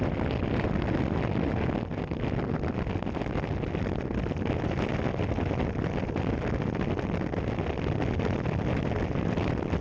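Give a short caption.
Steady wind rushing over a handlebar camera's microphone on a road bike moving at speed: a dense, even, low noise with no distinct tones.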